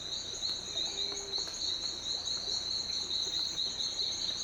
Soundscapes > Nature
Late morning in a Panamanian rainforest. Some persistent insects and a few birds. Water drops fall on leaves.
ambience, tropical, field-recording, forest, soundscape, birds, outside, water, relaxing, nature, insects, drip